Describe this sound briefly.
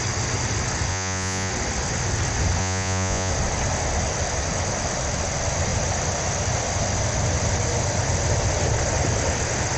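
Crickets and other insects chirring steadily in tall grass over a low, even hum.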